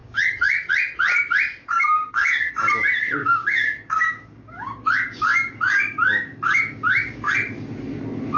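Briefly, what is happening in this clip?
Wild-caught straw-headed bulbul (cucak rawa) singing.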